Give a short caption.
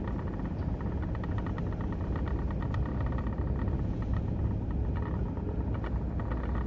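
Steady low rumble of a ship's engines and hull vibration heard inside the wheelhouse.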